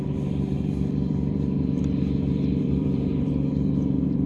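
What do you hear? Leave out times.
An engine running steadily.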